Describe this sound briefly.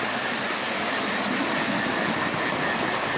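Hornby OO gauge model of an LMS Princess Royal Class steam locomotive running fast on the track.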